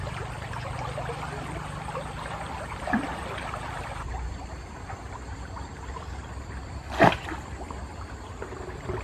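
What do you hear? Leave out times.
Shallow stream water trickling and splashing as someone wades through it, with a few sharp splashes or knocks scattered through.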